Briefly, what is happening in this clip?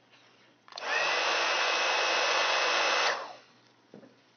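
Immersion stick blender run in two short bursts in a bucket of cold-process soap batter, each with a whine that rises as the motor spins up, blending the batter to an opaque emulsion.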